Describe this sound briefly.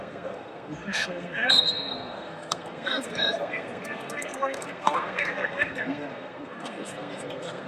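Wrestling-hall ambience: scattered background voices echoing in a large hall, and dull knocks and slaps from wrestlers on the mats.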